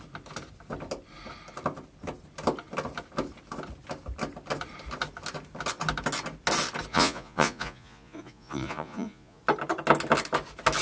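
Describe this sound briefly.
Screwdriver driving a small screw into a washing machine's metal door hinge.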